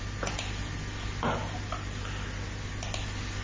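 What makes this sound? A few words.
computer mouse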